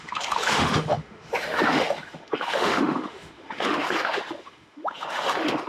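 Paddle strokes pulling a small boat through the water: five even swishes, about one a second.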